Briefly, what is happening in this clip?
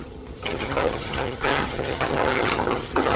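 Someone rummaging for an item: scattered knocks, clicks and rustles of things being moved and handled. A faint steady hum runs underneath.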